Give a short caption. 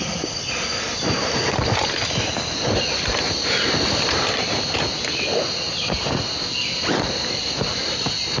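Scuffling and rustling of bodies on dry leaves and twigs as a man grapples with a child on the forest floor, with many small cracks and clicks. A steady high chirring of insects runs underneath.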